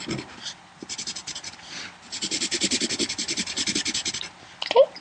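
Graphite pencil shading on paper: quick back-and-forth scratching strokes in a few runs, as an area is coloured in. A brief, louder sound comes near the end.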